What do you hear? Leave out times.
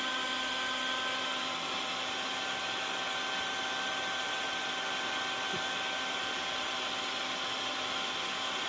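A vacuum runs steadily, a constant whine over a rushing hiss, with its hose nozzle pressed into the entrance hole of a hornet nest to suck out the hornets.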